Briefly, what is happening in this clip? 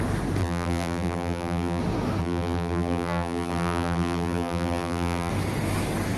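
Wind on the microphone and water rushing past the hull of a harbour ferry under way, over a steady low drone from the boat.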